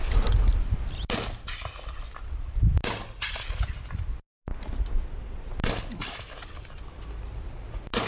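Four shotgun shots: two about a second and a half apart, then, after a short break in the sound, two more about two seconds apart.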